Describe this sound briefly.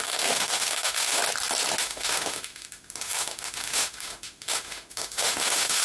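Plastic packaging of a diamond painting kit crinkling as it is handled.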